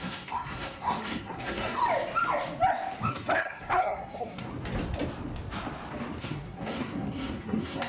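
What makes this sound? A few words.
dog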